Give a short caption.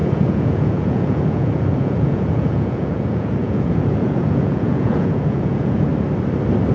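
KTM 390 Duke's single-cylinder engine running at a steady cruise, mixed with steady wind and road noise on a helmet-mounted microphone.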